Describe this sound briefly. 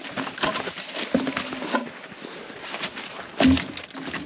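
Chainsaw cutting through a fallen log.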